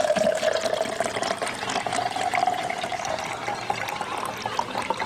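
Fizzy drink poured from a bottle into a pint glass: a steady pour whose tone rises slowly as the glass fills, with the fizz of the foaming head.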